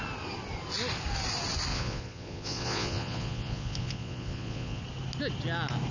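Electric motor of a radio-controlled flying wing running on a 4S battery, its whine falling away in pitch as it comes in low to land, followed by two short rushes of noise about a second and about three seconds in.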